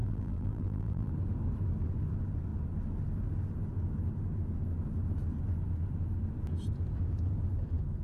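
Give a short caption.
Car interior road noise while driving: a steady low rumble of engine and tyres.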